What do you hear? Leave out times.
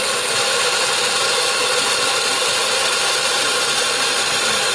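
Small motorized egg-spinning decorator running steadily, its motor whirring as it turns an egg for painting.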